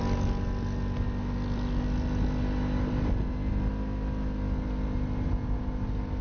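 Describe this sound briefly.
Yamaha Rhino side-by-side's engine running steadily under way on a gravel road.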